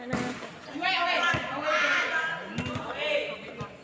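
Volleyball players shouting and calling out during a rally, with sharp slaps of the ball being hit and striking the concrete court, two of them clearest near the start.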